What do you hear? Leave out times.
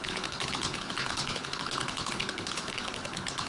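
Typing on a computer keyboard.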